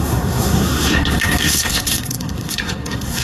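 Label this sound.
whistling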